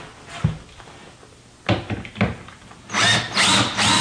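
Cordless drill driving a screw through a pre-drilled board into the wall. A few light knocks, then about three seconds in the motor whines in short trigger bursts, the last one longer.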